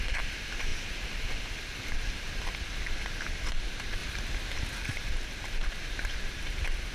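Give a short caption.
Wind buffeting the microphone in uneven gusts, with scattered short crunches of footsteps on icy snow.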